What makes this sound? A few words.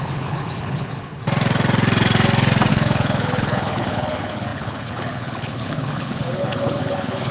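motorcycle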